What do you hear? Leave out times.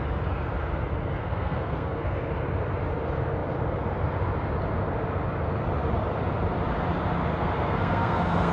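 Interstate highway traffic.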